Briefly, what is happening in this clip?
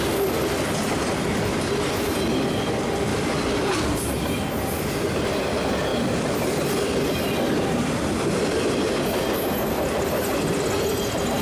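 CSX freight train's autorack cars rolling past close by: a steady, loud rumble and clatter of steel wheels on the rails.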